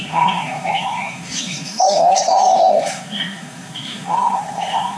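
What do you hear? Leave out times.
Spotted dove (derkuku) cooing over and over.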